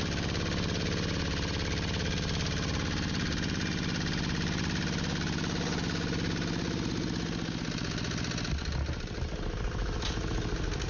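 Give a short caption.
Single-cylinder diesel engine of a two-wheel walking tractor running steadily under load as it pulls a loaded passenger trailer.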